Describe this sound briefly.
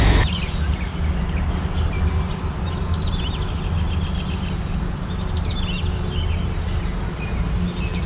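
Steady low rumble of traffic on the elevated roadway overhead.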